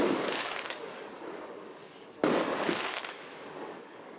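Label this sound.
firework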